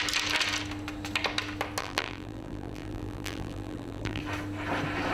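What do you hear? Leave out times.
Irregular scraping strokes of a clothes iron pushed over a wooden board, grinding chalk pastel pieces against the wood, over a steady low electrical hum.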